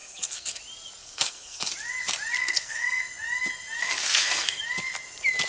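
Rainforest floor sounds: scattered light clicks and rustles of leaf litter as a six-plumed bird of paradise clears its display ground. A bird calls in a run of short arching notes, two or three a second, from about one and a half seconds in to about five, over a steady high insect hum, with a brief rustle about three and a half seconds in.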